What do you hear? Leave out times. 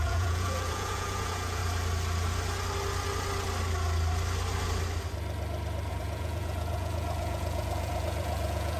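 1988 Honda Acty 4WD kei truck's engine idling steadily.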